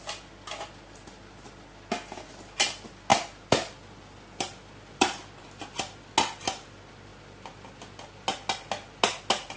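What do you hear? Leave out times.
A crow's beak pecking and prying at a tin pencil case, making irregular sharp metallic taps and clicks in clusters.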